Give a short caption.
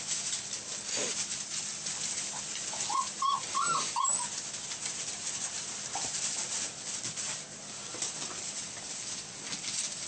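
Young retriever puppies scuffling in wood-shaving bedding, a faint rustle and crackle.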